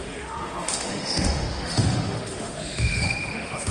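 A volleyball bouncing on a hardwood gym floor, a few dull thuds, with short high squeaks of sneakers on the floor, in a large echoing hall.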